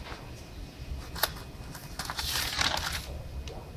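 Paper rustling as spiral-notebook pages are handled, with a sharp click about one and a half seconds in and a louder rustle near the three-second mark, over a low rumble of handling noise on the microphone.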